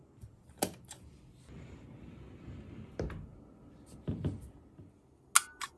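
Handling noises around hanging clothes and a wardrobe: a few knocks and clicks, a stretch of rustling, then two sharp clicks near the end.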